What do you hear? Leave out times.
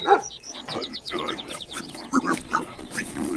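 Farmyard animal calls.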